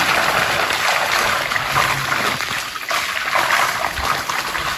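Pond water splashing and trickling as a pole is worked in a shallow fishpond to bring up fish.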